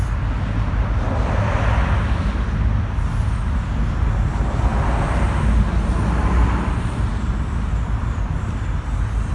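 Road traffic on a wet road: tyre hiss from passing cars swells and fades a few times over a steady low rumble.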